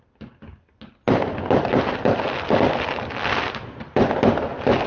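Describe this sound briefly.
Fireworks.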